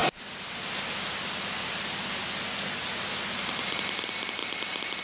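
A radio transmission cuts off just after the start. It leaves a steady static hiss on the cockpit intercom, with the taxiing plane's engine pulsing faintly underneath. Faint regular ticking joins about four seconds in.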